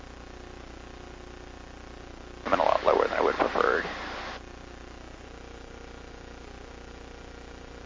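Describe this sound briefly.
Van's RV light aircraft's engine droning steadily at low power around the landing.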